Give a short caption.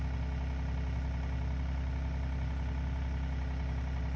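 Wacker Neuson EZ38 mini excavator's diesel engine idling steadily.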